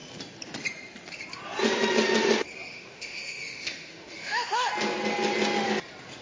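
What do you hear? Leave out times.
Doubles badminton rallies: rackets sharply striking a feather shuttlecock again and again, with short shouts from players several times between the hits.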